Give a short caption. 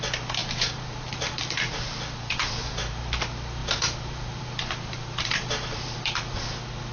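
Typing on a computer keyboard: irregular keystrokes, single and in quick little runs with short pauses between them, over a steady low hum.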